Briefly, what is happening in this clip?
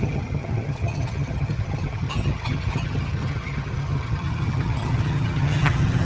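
Outdoor city street ambience heard while walking, with a steady low rumble and a few faint clicks.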